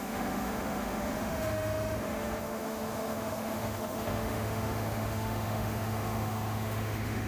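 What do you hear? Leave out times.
5010 tractor's engine running steadily, with a constant even note.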